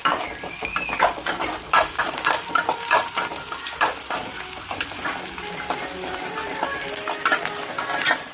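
Chopped onions sizzling in hot oil in a metal kadhai while a metal spoon stirs them, scraping and clinking against the pan. One clink near the end is louder than the rest.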